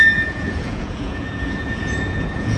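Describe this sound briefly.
A freight train of covered sliding-wall wagons rolling past, its wheels rumbling steadily.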